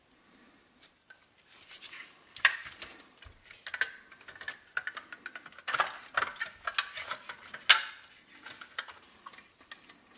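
Handling noise of a clear plastic window insert being pushed and fitted into a small red toy truck cab by gloved hands: scattered light clicks, taps and plastic scrapes. It starts about one and a half seconds in, with the sharpest clicks about two and a half, five and a half and seven and a half seconds in.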